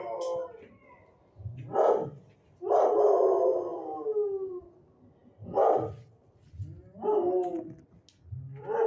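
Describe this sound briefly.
Shelter dogs howling and barking.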